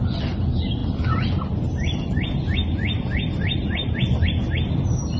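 A songbird singing faintly: a few scattered chirps, then a run of about ten quick rising notes at roughly three a second, over a low steady background rumble.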